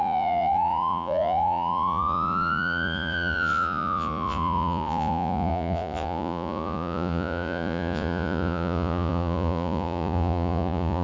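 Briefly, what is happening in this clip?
An emergency vehicle's siren wailing.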